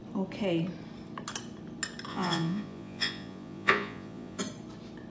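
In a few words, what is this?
spoon and glass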